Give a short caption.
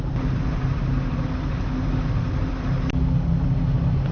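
Motorboat engine running steadily under way, a low even hum over the rush of water and wind.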